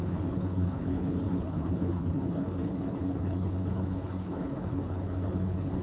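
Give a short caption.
Swearingen Metroliner's Garrett TPE331 turboprop engines running at low power while the aircraft taxis, heard from inside the cabin: a steady drone with a propeller hum.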